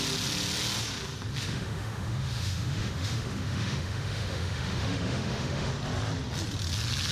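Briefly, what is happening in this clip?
Motor vehicle engine revving over and over, its pitch rising and falling above a steady low rumble, with loud bursts of hiss in between.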